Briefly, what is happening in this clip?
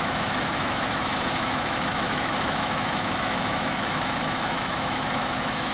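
City street traffic noise: large diesel buses and other vehicles running close by in a steady din.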